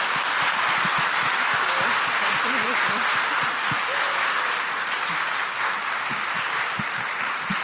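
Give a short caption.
Audience applauding steadily.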